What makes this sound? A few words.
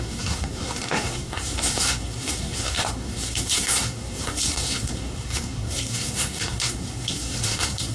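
foam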